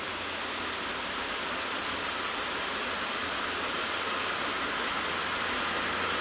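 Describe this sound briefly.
ADAC Eurocopter EC135 rescue helicopter starting up: its turbines spool up with a rising whine as the main rotor gains speed.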